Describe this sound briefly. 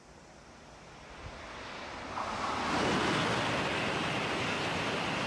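Japanese railroad crossing bell ringing its repeated two-tone clang over the rush of a shinkansen passing at speed.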